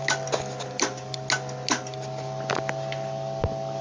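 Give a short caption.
Steady electrical hum with a higher, slightly wavering whine from a running HF linear amplifier setup.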